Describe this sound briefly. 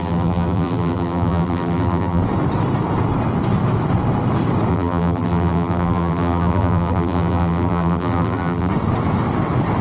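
Steady rush of wind and road noise over the low hum of a moving vehicle, heard from on board as it travels along the road.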